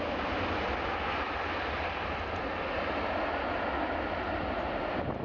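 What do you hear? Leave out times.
Boeing 737-800 jetliner's CFM56 turbofan engines, loud, as it passes low overhead on approach.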